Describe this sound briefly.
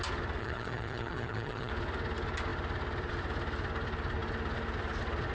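Tractor engine running steadily as it pulls a three-row garlic planter, with a few low knocks and occasional sharp clicks from the working machinery.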